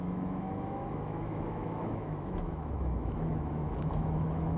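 Porsche 944's four-cylinder engine running, with low road rumble, heard from inside the cabin as the car picks up speed.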